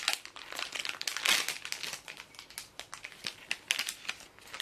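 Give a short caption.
Foil-lined plastic candy packet crinkling as it is squeezed and pulled open by hand.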